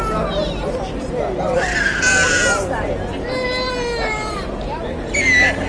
Antwerpen, Belgique - Strohviol player
A very poor person is badly playing strohviol, a small violin coming from Romania.
Antwerpen, Belgium